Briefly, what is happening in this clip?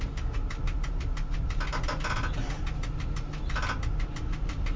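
Tram running along street track, heard from inside the driver's cab: a steady low motor and running-gear hum with a rapid, even clicking.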